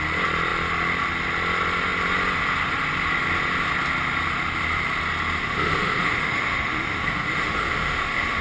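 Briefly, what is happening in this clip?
Dirt bike engine running while being ridden, its pitch rising and falling with the throttle, with wind noise on the microphone.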